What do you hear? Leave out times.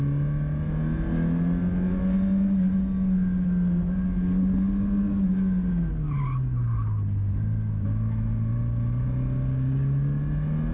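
1986 Porsche 944's four-cylinder engine being driven hard through an autocross course, its revs climbing and dropping over and over as the car accelerates and brakes between corners.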